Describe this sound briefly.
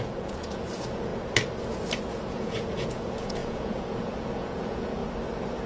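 Steady background hum with a few light clicks and taps as a paintbrush, small wax paint tins and a decorated CD panel are handled.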